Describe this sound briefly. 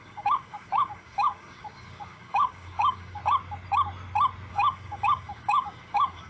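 White-breasted waterhen calling.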